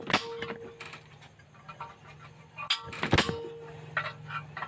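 Hammer striking a cold chisel set against the rusted brake wheel of a washing machine spin motor: sharp metal-on-metal clangs, roughly in pairs, each with a brief ring, the loudest about three seconds in. The blows are driving the rust-seized brake wheel off the motor shaft.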